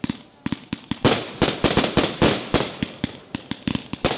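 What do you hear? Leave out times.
Triplex TXB099 264-shot fireworks cake, with 0.8–1.5 inch tubes, firing its last run: rapid volleys of shots bursting into stars, with long stretches of dense crackling.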